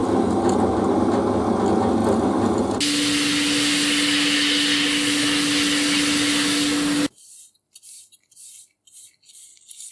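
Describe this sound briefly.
Bench drill press running loudly as it drills into a small steel part.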